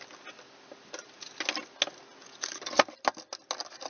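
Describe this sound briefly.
Hands handling the plastic housing, ribbon cables, connectors and air tubing of a Critikon Dinamap patient monitor during reassembly, sped up: a dense run of quick clicks, rattles and scrapes.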